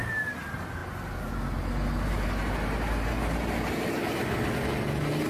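Steady road noise from a vehicle driving along a highway: a low engine and tyre rumble. A brief falling whine comes right at the start.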